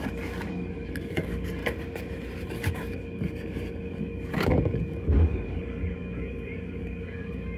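A small cardboard box being handled by hand while a DeWalt battery pack is pulled out of it. There are soft rustles and clicks of cardboard and plastic, with a couple of louder knocks about four and a half seconds in, over a faint steady hum.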